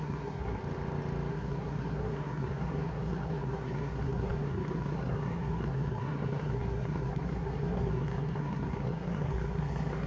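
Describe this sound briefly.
PowerStroke gas pressure washer's small engine running steadily under load.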